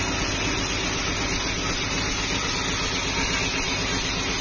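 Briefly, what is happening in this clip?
A sawmill's vertical band saw cuts a rengas log into boards: a steady high hiss of the blade through the wood over the machine's hum.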